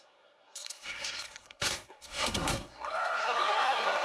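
Arrows thudding into archery targets, a few impacts between about one and three seconds in, followed by a crowd of spectators cheering and shouting.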